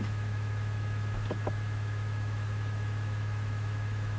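Loud, steady low hum over an even hiss, unchanging throughout.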